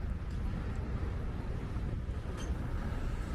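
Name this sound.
mixer truck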